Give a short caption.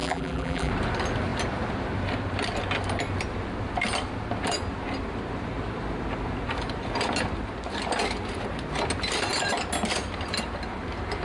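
Hand tools working metal on an outboard motor: irregular clicks, clinks and ratcheting taps, with a steady low hum underneath.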